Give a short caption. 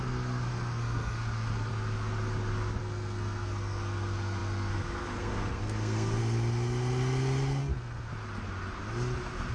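2010 Skoda Fabia vRS's 1.4 TSI twincharged four-cylinder engine heard at the tailpipes through its stock twin-tip exhaust while driving. The pitch climbs steadily under acceleration and drops back sharply several times, with wind and road noise throughout.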